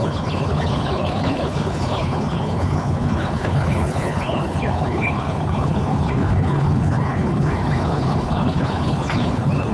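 Small birds chirping and whistling over a steady low rumble of wind ahead of a thunderstorm, with one quick falling whistle about eight and a half seconds in.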